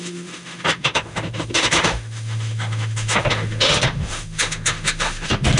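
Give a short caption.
Cordless driver running screws in bursts to fasten a barn door's metal track to a wooden backer board.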